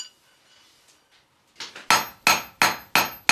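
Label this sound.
hammer on anvil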